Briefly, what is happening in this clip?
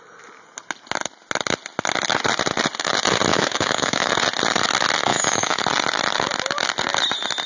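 Consumer ground fireworks.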